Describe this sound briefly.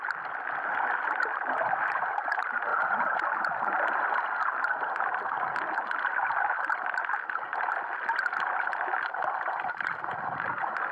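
Muffled, steady rushing and gurgling of water picked up by a camera held just under the sea surface, with many faint sharp clicks scattered through it.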